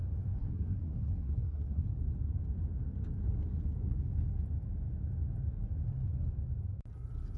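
Car driving on a dirt road, heard from inside the cabin: a steady low rumble of tyres, engine and wind, with a few faint knocks from the rough surface. The sound drops out for an instant about six and a half seconds in.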